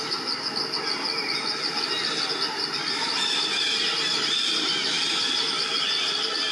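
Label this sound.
insects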